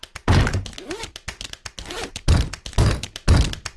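Deep, heavy thuds from an edited intro soundtrack: one about half a second in, then four more half a second apart in the second half, with hiss between them.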